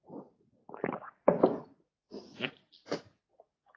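A man drinking water from a mug: a handful of short gulps and swallows with breathy sounds between them, one of them sharper, about one and a half seconds in.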